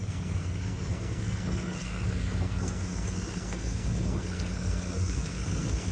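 Fishing boat's engine running steadily under way, with a constant hiss of water and wind over it.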